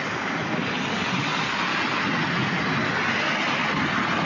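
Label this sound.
traffic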